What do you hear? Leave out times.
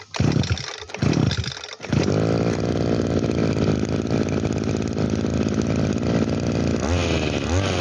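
Kioritz (Echo) 23.5 cc two-stroke brush-cutter engine being pull-started.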